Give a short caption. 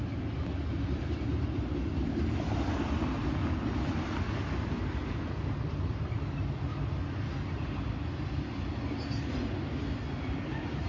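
Double-stack intermodal well cars rolling past: a steady low rumble of steel wheels on rail.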